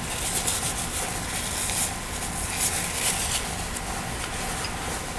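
A person chewing whole-grain rye bread close to the microphone, an irregular dry, scratchy chewing sound.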